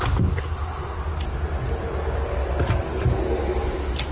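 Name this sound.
cardboard boxes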